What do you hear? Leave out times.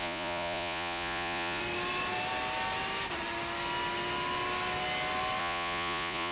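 Porsche race car's engine heard from inside the cockpit under full throttle.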